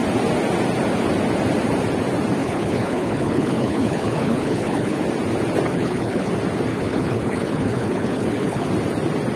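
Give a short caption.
Fast-flowing river running over rocks: a steady rush of water.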